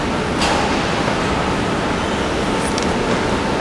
main hall ambience. a line of passengers waiting for their check-in. muttered conversations. a guy cleaning the tops of the check-in stalls, throwing around roof panels.